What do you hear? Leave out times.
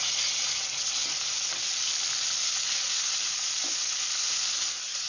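Chopped tomatoes and onions sizzling in hot oil in a metal kadhai, a steady hiss, with a few light scrapes of a spatula stirring through them.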